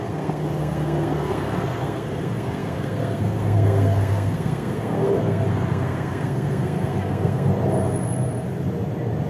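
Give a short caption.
A steady low engine rumble runs throughout.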